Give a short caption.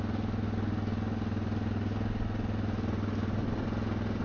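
ATV engine running steadily at a low cruising speed, heard from the machine as it rides.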